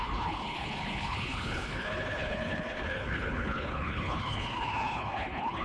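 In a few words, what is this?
siren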